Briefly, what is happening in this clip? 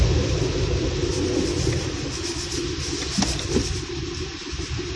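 Car driving on a wet, slushy road, heard from inside the cabin.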